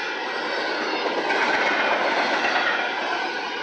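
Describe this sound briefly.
Double-stack intermodal well cars of a freight train rolling past close by: a steady, loud run of steel wheels on rail that swells and eases a little, with faint high wheel squeal running through it.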